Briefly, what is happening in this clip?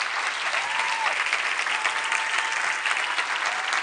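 Audience applauding steadily.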